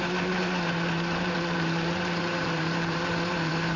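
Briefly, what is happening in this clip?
Countertop electric blender running steadily, puréeing a thick green seasoning mix: a loud, even motor hum with a whine above it.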